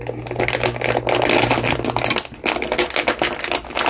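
Plastic bag of shredded cheese crinkling as hands work at its top edge to open it, in quick, irregular rustles.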